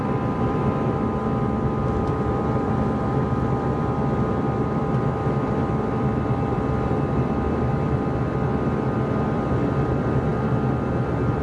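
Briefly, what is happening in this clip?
Steady cabin noise inside an Airbus A320 in flight: a constant deep rumble of engines and rushing air, with several steady whining tones on top.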